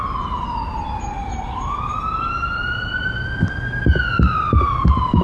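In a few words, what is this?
siren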